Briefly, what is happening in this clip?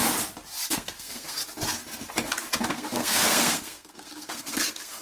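Cardboard box being opened by hand: flaps pulled back and the foil bubble-wrap liner inside handled, rustling and crinkling in several bursts with a few knocks.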